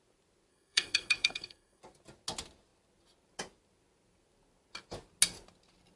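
A metal spoon clinking against an aluminium pot and a ceramic bowl while boiled eggs are scooped out and set into the bowl: a quick rattle of ringing clinks about a second in, then a few single knocks.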